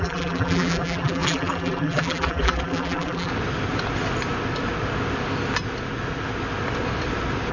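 Steady hum of plant-room machinery, with a few scattered metallic clinks from a manual chain block's hook and chain as it is hung on a lifting sling.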